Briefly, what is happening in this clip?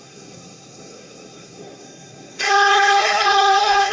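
CNC milling machine's spindle running with a small end mill engraving a metal plate: a steady whine made of several held tones.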